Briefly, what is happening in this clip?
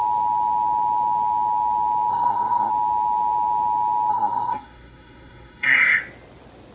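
Emergency Alert System Required Monthly Test played through a television's speaker.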